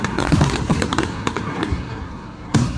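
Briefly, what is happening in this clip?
Aerial fireworks shells bursting.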